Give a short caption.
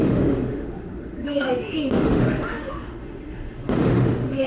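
Fireworks going off outside.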